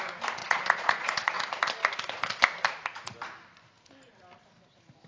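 Applause from a small group of people clapping, dying away about three and a half seconds in.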